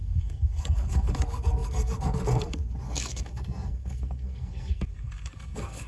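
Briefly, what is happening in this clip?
Hands working corrugated cardboard, string and a thin bamboo stick: irregular rubbing and scraping with scattered light clicks and taps, over a low background rumble.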